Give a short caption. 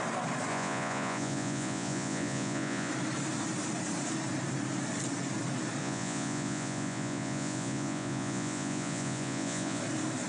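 Steady engine drone with a constant low hum and a hiss over it.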